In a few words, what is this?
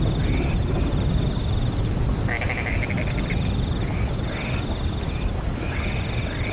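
rain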